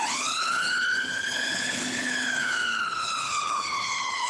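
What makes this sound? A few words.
fire engine siren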